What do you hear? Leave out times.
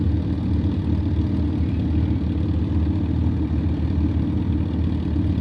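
Two inline-four 1000 cc sportbikes, a Kawasaki ZX-10R and a Suzuki GSX-R1000, idle at a drag-strip start line.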